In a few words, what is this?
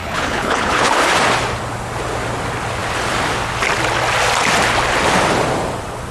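ocean waves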